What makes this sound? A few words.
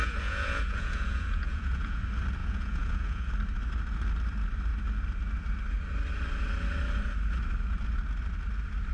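motorcycle engine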